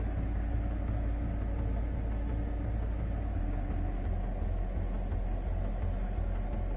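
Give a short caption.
Patrol boat's engines running with a steady low rumble.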